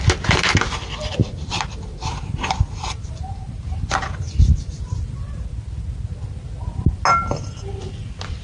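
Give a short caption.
Paper wrappers on bars of soap being handled, crinkled and torn open by hand, in irregular bursts of crackling.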